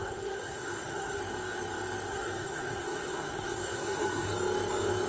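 KitchenAid Artisan stand mixer running at a steady speed, its motor giving an even hum as the attachment mixes pizza dough ingredients in the steel bowl. It grows a little louder toward the end.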